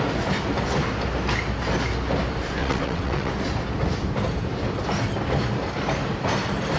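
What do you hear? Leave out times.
Conway Scenic Railroad passenger coaches rolling across a steel trestle: a steady rumble of wheels on rail, broken by many irregular sharp clicks and clacks.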